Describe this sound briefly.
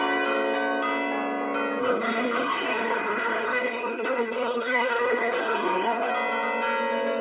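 Bronze church bells of a five-bell tower rung together close up inside the bell chamber: a fast, continuous peal of overlapping clapper strikes, with one bell swinging up and back.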